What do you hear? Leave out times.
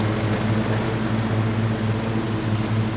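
Zero-turn riding mower's engine running steadily while it cuts thick pasture grass.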